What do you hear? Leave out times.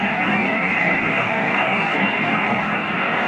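Model trains rolling across a layout bridge, a steady rumble of small wheels on the track.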